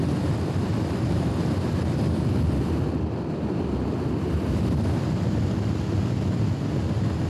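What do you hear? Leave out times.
Steady wind rush on the microphone of a moving Honda Forza scooter, with the engine and road noise running underneath.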